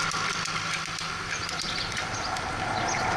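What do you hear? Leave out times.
Bicycle coasting fast downhill.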